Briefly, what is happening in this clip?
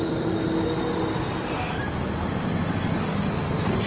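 Trams rolling past on street rails: steel wheels on the track.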